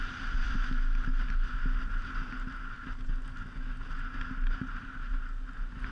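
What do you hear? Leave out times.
Steady rush of wind buffeting the camera's microphone, with a low rumble that rises and falls, together with skis sliding over packed snow during a continuous downhill run.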